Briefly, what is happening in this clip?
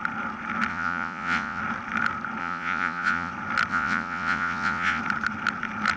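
Wind and road noise on a camera mounted on a racing bicycle riding at speed in a bunch. A steady hum is peppered with constant small rattling clicks from the road surface.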